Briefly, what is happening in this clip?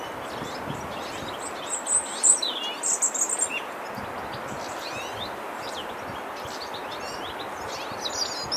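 Small songbirds calling.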